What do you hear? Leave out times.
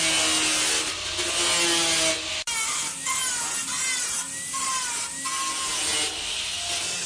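Angle grinder cutting a flat metal bar.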